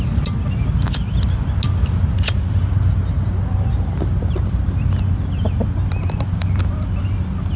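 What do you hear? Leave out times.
Chickens clucking softly now and then.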